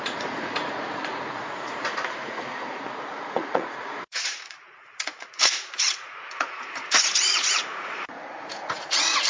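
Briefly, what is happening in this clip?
Automatic transmission fluid running out of the transmission pan's drain hole into a catch pan, a steady splashing pour. After a cut come several short bursts of a cordless drill spinning out the pan bolts.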